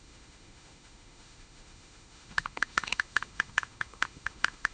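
A rapid, regular run of short high chirps from a small animal, about five a second, starting about two and a half seconds in.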